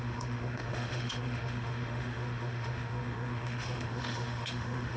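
A steady low mechanical hum, with scattered short sharp clicks and crunches of someone eating.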